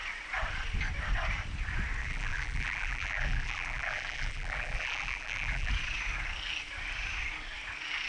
another take on noisy frogs from Madeira.
Portugal, 2 May 2015, 15:38